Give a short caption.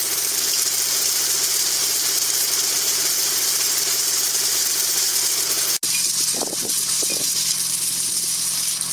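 Tractor engine running steadily under load while a mounted ID David vineyard sweep unit spins along the vine row, with a strong hiss from the sweeps and dust.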